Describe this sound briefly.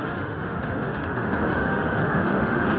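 Steady rushing airflow noise from a keychain camera riding on an electric RC glider in flight, wind on the small microphone, swelling and easing slightly.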